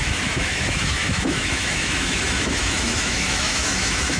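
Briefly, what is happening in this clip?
Steam locomotive running slowly into a station with a steady hiss of steam and the wheels clicking over rail joints and points.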